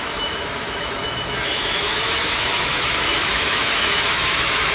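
Fiber laser marking machine running on aluminium sheet: a steady mechanical hum and hiss that turns brighter and hissier about one and a half seconds in, then holds.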